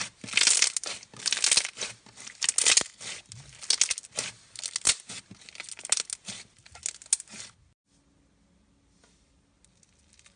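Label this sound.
slime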